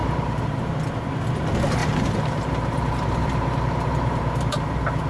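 Semi-truck's diesel engine running steadily, heard from inside the cab, with a few faint clicks near the end.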